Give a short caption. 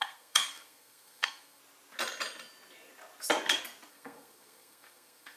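Rolling pin working scone dough on a plastic cutting board, making irregular clicks and knocks.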